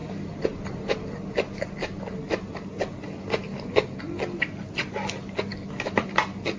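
Close-miked chewing of a mouthful of chicken biryani, with wet mouth clicks and smacks several times a second, over a faint steady hum.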